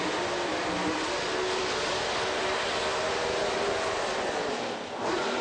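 Pro Stock drag car's V8 held at high revs during a burnout, its rear slicks spinning on the tarmac. It is a loud, steady roar for about five seconds that dips and then drops away near the end.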